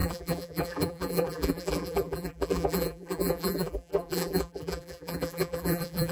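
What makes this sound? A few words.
whisk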